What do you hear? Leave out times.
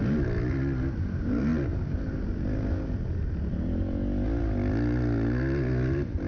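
Racing quad's engine revving hard, its pitch climbing and falling again and again as it is ridden through turns and down straights.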